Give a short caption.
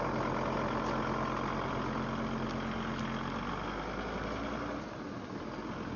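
VW T4 campervan's driver door shutting with a single slam.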